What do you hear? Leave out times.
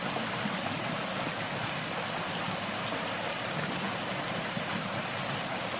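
Shallow rainforest stream running over rocks and a small cascade: a steady rush of water.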